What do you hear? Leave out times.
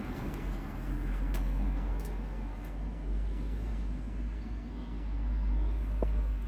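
Heavy truck's diesel engine running at idle, a steady low rumble.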